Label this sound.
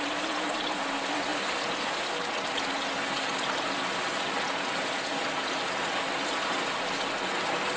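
waterfall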